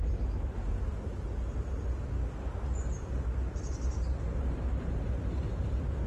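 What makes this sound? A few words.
bird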